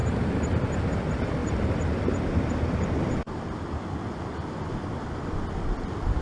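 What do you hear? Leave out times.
Steady rush of a fast mountain creek running over rocks.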